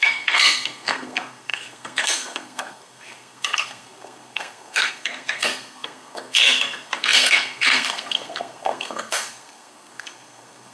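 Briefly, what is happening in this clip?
Large plastic building blocks clicked and snapped together by hand, a string of short sharp clicks and knocks.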